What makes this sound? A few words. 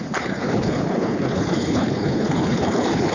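skateboard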